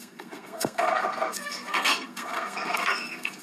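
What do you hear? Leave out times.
Steel pipe clamps clinking and scraping against each other and the wood as one is laid across a glued-up pine panel and its clamp jaws are set.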